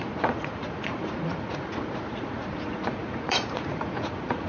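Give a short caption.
Crockery clinking and knocking on a table.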